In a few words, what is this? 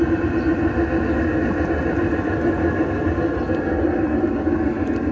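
diesel heater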